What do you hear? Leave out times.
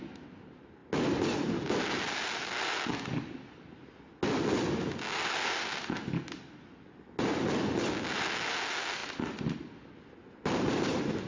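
A firework cake firing coconut (palm) and chrysanthemum shells in a steady sequence.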